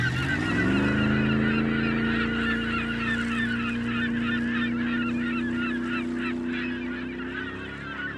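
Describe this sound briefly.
A dense flock of birds calling, many short overlapping calls at once.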